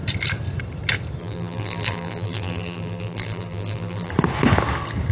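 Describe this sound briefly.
Handling noise from the phone: scattered light clicks and taps.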